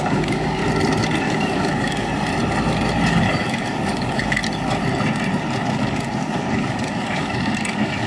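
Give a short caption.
Landini 4-070 tractor's diesel engine running steadily as it pulls a PTO-driven Pöttinger manure spreader, with a constant clicking rattle from the spreader's beaters flinging manure.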